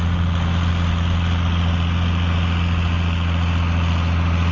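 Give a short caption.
Ford 8000 tractor's six-cylinder diesel engine running steadily under load as it pulls a five-furrow plough through the soil.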